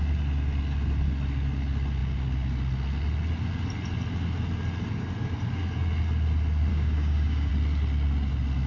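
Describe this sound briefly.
CLAAS combine harvester working in a paddy field.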